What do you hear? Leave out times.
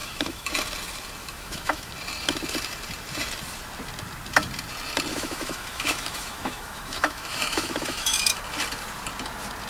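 Pittsburgh 3-ton low-profile hydraulic floor jack being pumped by its long handle under the weight of a large rock.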